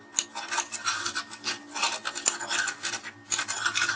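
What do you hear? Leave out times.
Adjustable wrench working a rusted nut loose on the steel vise jaw of a chop saw: rapid, irregular metal-on-metal scraping and clicking as the wrench turns and is re-gripped on the nut.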